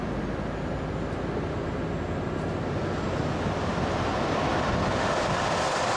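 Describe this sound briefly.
A Volvo FH truck and a Volvo estate car drive past close by on a wet road.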